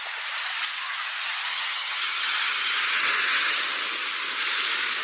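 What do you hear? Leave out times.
Rough sea surf breaking and washing up the sandy shore in a storm.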